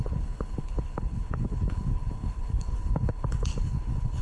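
A steady fan-like hum with a thin constant whine and a heavy low rumble, over scattered light knocks and clicks.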